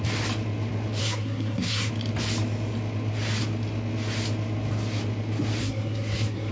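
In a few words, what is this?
household knocks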